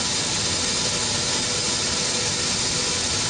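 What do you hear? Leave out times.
Machinery of a maize flour milling plant running: a steady mechanical noise with a strong hiss on top and steady hums beneath.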